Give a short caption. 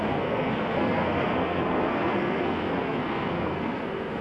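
Ocean surf.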